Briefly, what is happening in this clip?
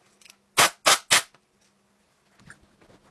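Stiff bristle brush scrubbing an iPhone's charging port.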